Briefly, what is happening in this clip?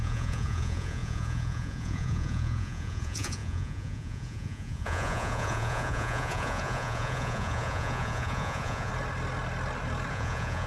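Kubota M6040 tractor's diesel engine running steadily under load while pulling a disc plough through stony ground.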